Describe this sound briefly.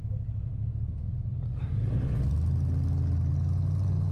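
Off-road truck engine heard from inside the cab, working under load through deep snow on a tow strap behind a Jeep.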